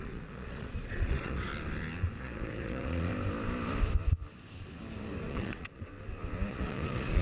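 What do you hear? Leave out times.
Motocross bike engine heard from on board, revving up and down through the gears at racing speed.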